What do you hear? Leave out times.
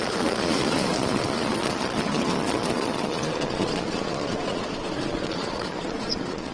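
LEGO train running along plastic track.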